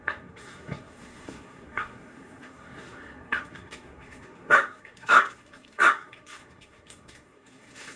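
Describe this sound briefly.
Small white dog barking.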